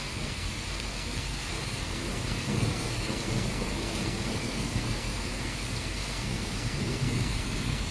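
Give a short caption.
Heavy rain falling steadily on a wet road, with a constant low rumble underneath.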